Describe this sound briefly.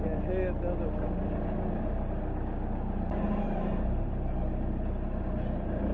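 Manitou telehandler's diesel engine running steadily at low revs while its feeding bucket tips feed into the cattle trough.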